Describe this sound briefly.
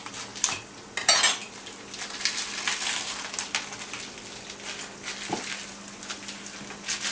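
Kitchen handling sounds.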